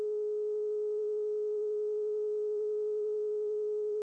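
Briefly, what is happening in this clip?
Television broadcast test tone sent with colour bars while the station is off the air: one loud, steady, unbroken pitch with faint higher overtones.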